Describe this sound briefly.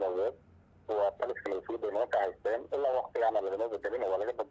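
Speech only: a man talking in Somali in steady phrases with short pauses, with a faint steady hum underneath.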